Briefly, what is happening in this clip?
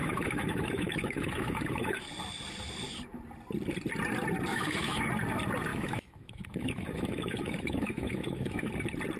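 Scuba diver breathing through a regulator, heard underwater through a camera's waterproof housing.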